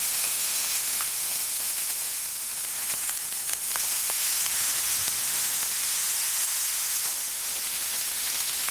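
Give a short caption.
Beef steaks sizzling as they sear on a hot griddle.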